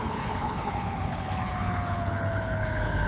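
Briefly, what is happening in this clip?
Fire engine siren wailing in slow rising and falling sweeps as the truck drives away.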